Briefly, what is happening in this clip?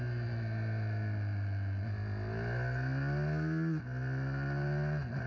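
Small racing minibike engine running hard, its pitch climbing and falling with the throttle.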